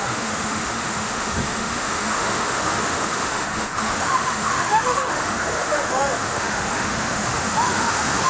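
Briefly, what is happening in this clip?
Water running steadily down water-park slides and splashing into the pool below, with faint distant voices.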